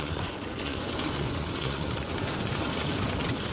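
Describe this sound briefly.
Steady rushing wind on the microphone and tyre noise from a mountain bike being ridden along a trail.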